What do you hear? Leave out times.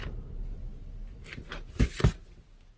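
Plastic shrink-wrap being picked open and torn off a cardboard model-kit box.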